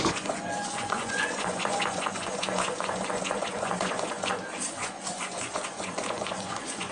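A flat spatula stirring and scraping thick, bubbling gram-flour and sugar-syrup batter in a steel pan, as a stream of quick, uneven scrapes and clicks.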